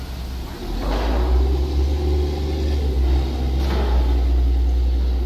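A fishing boat's engine running as it motors into harbour close by. It is a heavy, steady low rumble that gets louder about half a second in.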